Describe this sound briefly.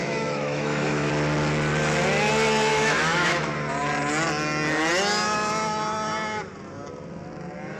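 Several motocross bikes racing on the dirt track, their engines revving up and down over one another.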